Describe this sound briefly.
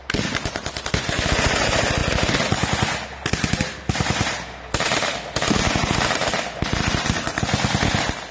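Blank gunfire in a WWII battle reenactment: dense, rapid shots and bursts of automatic fire from several weapons.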